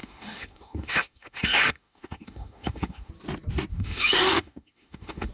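Cordless drills driving screws into a plywood subfloor in several short bursts, the longest about three and a half seconds in, with small clicks between them.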